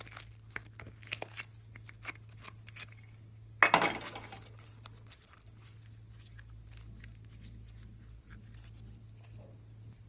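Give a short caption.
Fluffy slime being squeezed, stretched and kneaded by hand, giving off scattered sticky crackles and pops.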